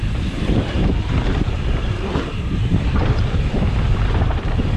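Mountain bike riding fast down a dirt trail: a steady rush of wind on the microphone and tyres on dirt, with small knocks and rattles from the bike over the ground.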